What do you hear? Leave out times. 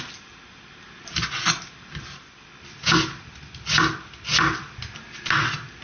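Chef's knife cutting raw chicken breast on a wooden cutting board.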